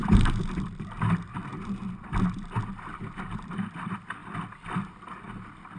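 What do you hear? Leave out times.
Small waves slapping against the hull of an Optimist sailing dinghy, making many irregular knocks, with wind buffeting the microphone.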